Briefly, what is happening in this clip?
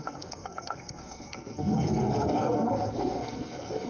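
Underwater scuba diver's exhaled bubbles.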